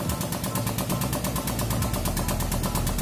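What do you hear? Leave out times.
Hydraulic press running as its ram presses down on eggs.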